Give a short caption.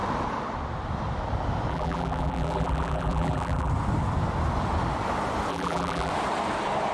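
Road traffic with lorries and cars passing: a steady mix of diesel engine and tyre noise.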